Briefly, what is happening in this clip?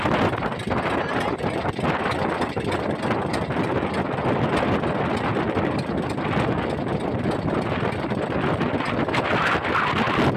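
Strong wind buffeting the microphone over the steady rush of rough sea around a small outrigger fishing boat.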